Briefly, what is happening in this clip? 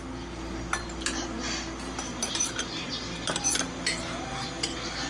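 Spoons and forks clinking and scraping against bowls and plates during a meal, in scattered irregular clinks.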